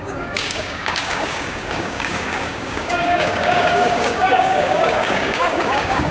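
Ice hockey play after a faceoff: scattered sharp clacks of sticks and puck on the ice in a rink. Voices shout, with one long held call in the second half.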